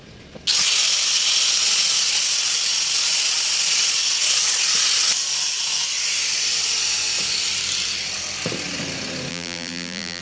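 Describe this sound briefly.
Handheld angle grinder fitted with a sanding disc running at full speed with a loud, even whirring hiss.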